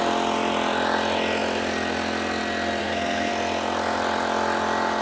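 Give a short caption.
Small Honda portable generator's engine running at a steady speed while powering a plugged-in electric fan and light bulb.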